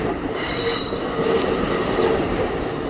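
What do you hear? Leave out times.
NJ Transit double-deck Multilevel commuter coaches rolling past the platform as the train pulls in, with steady rumble from the wheels on the rails.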